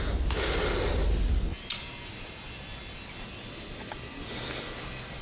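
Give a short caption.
Close whispering mixed with sharp taps and clicks of handled objects at an ASMR binaural microphone.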